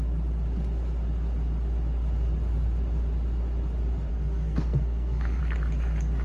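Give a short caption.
Steady low electrical or machine hum.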